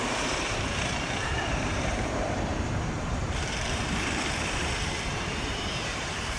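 Steady, distant jet-engine noise from a Dassault Falcon 2000S twin-turbofan business jet landing, heard as an even rumble and hiss without sudden changes.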